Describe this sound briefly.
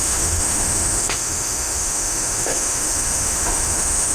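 A cloth polishing a small metal sierra cup with Pikal metal polish, with scattered light clicks and squeaks over a steady high hiss.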